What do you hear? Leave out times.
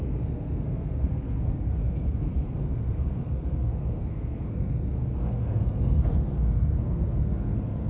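Steady low rumble of a car driving, heard from inside the moving car on a phone microphone, with faint voices now and then.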